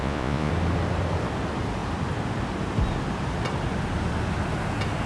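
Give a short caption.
Shallow, rocky river running over stones: a steady rush of water.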